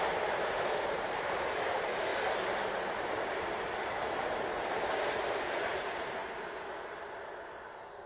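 Electric commuter train passing close by at speed: a steady rushing rumble of wheels on rails that fades over the last couple of seconds as the train pulls away.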